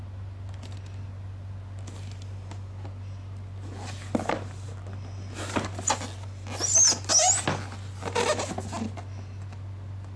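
Cardboard router box handled and turned over in the hands: a few sharp taps and knocks, with scraping and rubbing of fingers on the cardboard, between about three and a half and eight and a half seconds in, over a steady low hum.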